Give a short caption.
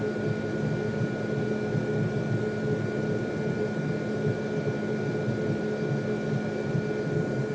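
Boeing 777-300 jet engines heard from inside the cabin: a loud, steady rush with a thin, steady whine over it.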